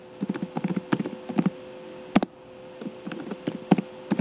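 Typing on a computer keyboard: irregular runs of key clicks, with one sharper, louder key press about two seconds in, over a faint steady hum.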